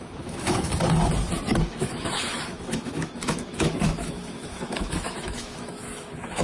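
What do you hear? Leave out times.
Cardboard box being cut open with a utility knife and its flaps pulled back: irregular scraping and rustling of knife, packing tape and cardboard, with a few sharper knocks.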